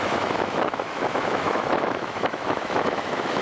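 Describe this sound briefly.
Honda CB1300 motorcycle under way: its inline-four engine running beneath heavy wind noise on the microphone.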